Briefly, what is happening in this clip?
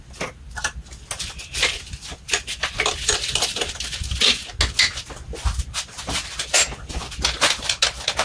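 Scattered clicks, knocks and rustling from hoses, wiring connectors and plastic engine-bay parts being handled and fitted back on during reassembly, with long quiet gaps between.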